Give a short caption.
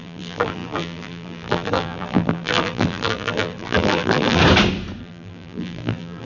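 Irregular knocks and clatter of wooden blocks and ladders being handled against a wooden wall.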